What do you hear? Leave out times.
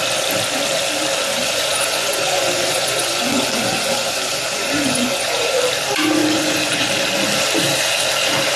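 Faworki dough deep-frying in a pot of hot oil.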